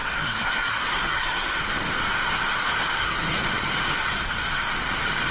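Wind rushing over the microphone of a camera riding on a moving electric trike, with steady road and drive noise underneath and a steady mid-pitched drone throughout.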